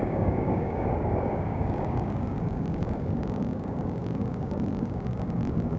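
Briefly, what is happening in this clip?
Motorcycle engines running as the rider moves through slow traffic among other motorbikes.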